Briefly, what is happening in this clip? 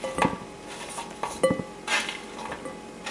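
Kitchen utensils and dishes clinking: a handful of separate knocks and scrapes.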